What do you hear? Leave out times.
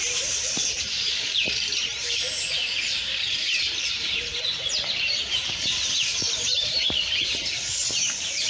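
Many birds chirping and calling at once in a dense, continuous chorus.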